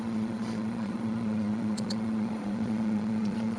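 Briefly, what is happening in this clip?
Steady machine hum with a single low, even tone and a light hiss, as of a computer and its fans running.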